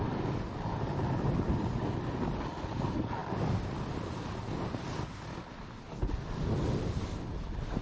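Wind rushing over a helmet-mounted microphone while snowboarding downhill, mixed with the board's edge scraping and hissing through the snow; the rush swells and eases as the rider turns, with a few short sharp scrapes.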